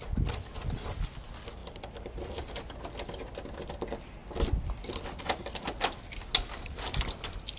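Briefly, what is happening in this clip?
Irregular metallic clicks and light knocks of a brass doorknob and deadbolt being handled and worked by hand, with some dull thumps against the door.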